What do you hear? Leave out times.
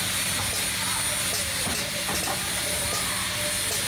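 Triangle nylon tea bag packing machine running: a steady hum and hiss.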